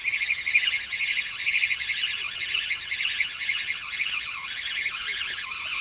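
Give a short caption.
A dense, unbroken chorus of fast, high-pitched chirping from animals.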